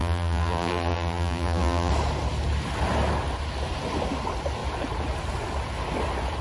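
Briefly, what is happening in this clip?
Small waves breaking and washing up a pebbly sand beach, swelling and ebbing in slow surges, over a steady low drone from a boat engine out of sight.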